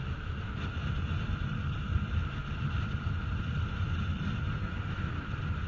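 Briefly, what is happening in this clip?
Bajaj Pulsar RS200 motorcycle cruising at highway speed, heard as steady wind rushing over the microphone with the bike's single-cylinder engine running underneath.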